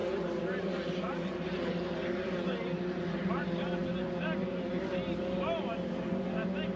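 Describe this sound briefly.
Engines of 2.5-litre class racing hydroplanes running at racing speed: a loud, steady engine drone whose pitch wavers slightly.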